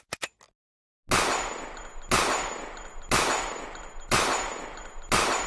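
A few quick clicks, then gunshots about one a second, five in all, each with a long fading tail.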